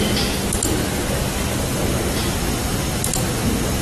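Two computer mouse clicks, each a quick press-and-release, about a second in and again near the end, against faint room tone.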